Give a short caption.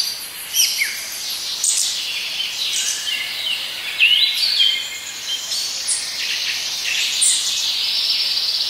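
Woodland birdsong: several songbirds singing and calling at once, a dense run of high chirps and trills that goes on without a break.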